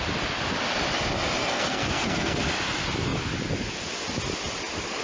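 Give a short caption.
Surf washing up a black-sand beach.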